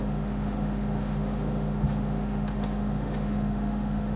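Steady low electrical hum with a few faint clicks from a computer's keyboard and mouse, one about two seconds in and two close together shortly after.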